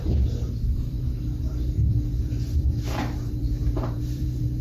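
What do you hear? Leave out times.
Plastic Lego pieces being handled and pressed together: a few scattered light clicks and knocks over a steady low hum.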